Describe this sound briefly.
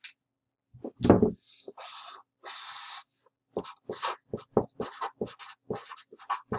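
Felt-tip marker drawing and writing on paper: a long run of short scratching strokes, broken by a few pauses, with a few dull knocks among them.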